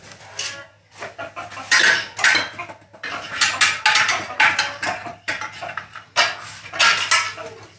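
Metal hand tools and sockets clinking and clattering in irregular runs of sharp strikes, during work on a small motorcycle.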